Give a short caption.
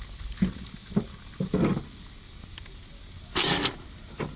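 Metal barbecue tongs clicking and scraping against a grill grate as meat is turned, in a run of sharp, irregular clacks.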